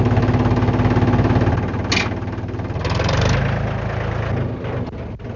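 Farm tractor's diesel engine running steadily with a low, even hum. A brief burst of noise comes about two seconds in.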